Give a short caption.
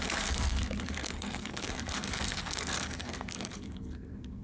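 Clear plastic bags of folded fabric crinkling as they are handled and lifted out of a cardboard box.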